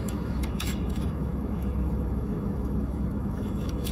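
Low steady background hum with a couple of faint clicks in the first second, from fingers handling the ink dampers on a UV printer's print head.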